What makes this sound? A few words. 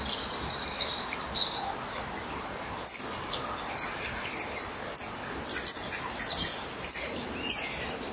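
bird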